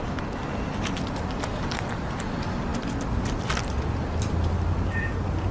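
Gray squirrel chewing and cracking bird seed and nuts: an irregular run of sharp little crunches and clicks over a steady low rumble.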